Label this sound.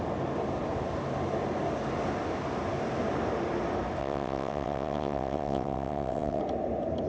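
car road noise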